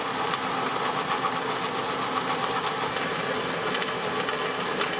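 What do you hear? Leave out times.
Drill press running with a twist drill cutting into a 1-inch metal bar held in a vise, a steady motor and cutting sound.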